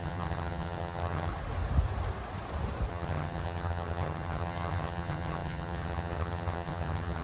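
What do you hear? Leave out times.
Steady rain falling, an even hiss with scattered drop ticks, over a low rumble that comes and goes.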